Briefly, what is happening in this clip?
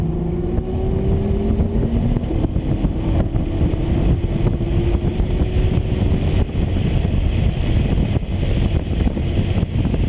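Nissan GT-R's twin-turbo V6 heard from inside the cabin while lapping a race track.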